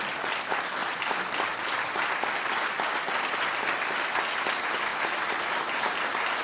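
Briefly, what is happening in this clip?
A large audience applauding.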